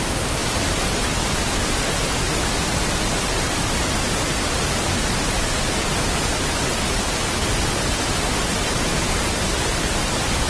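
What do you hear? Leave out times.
Steady, loud pink noise: an even, unchanging hiss that sounds like static from a radio not tuned to a station.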